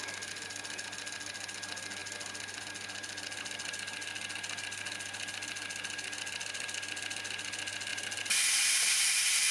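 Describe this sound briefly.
Datamax-O'Neil I-Class Mark II thermal label printer running and feeding barcode labels through, a steady mechanical whine over a constant low hum.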